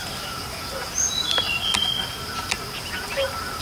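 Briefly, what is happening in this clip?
Woodpecker tapping at a bamboo stem in scattered single sharp knocks, over a steady high insect drone.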